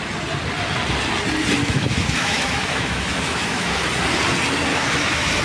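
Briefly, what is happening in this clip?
Steady noise of typhoon rain and traffic on a wet city road, with tyres hissing on the wet surface and a low rumble beneath.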